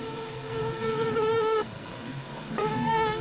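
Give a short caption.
A flying insect buzzing close by, its hum coming and going in spells through the first two-thirds.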